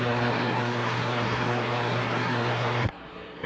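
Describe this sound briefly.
Open band static hissing from a CB radio receiver, with a steady low hum.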